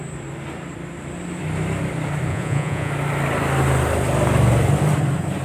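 A motor vehicle's engine passing by: a low engine hum grows louder from about one and a half seconds in, is loudest about four and a half seconds in, then fades.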